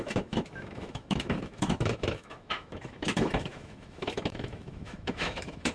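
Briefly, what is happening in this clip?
Irregular knocks, taps and clatters of hand work at a tiled bathroom wall, coming in quick clusters with short gaps between.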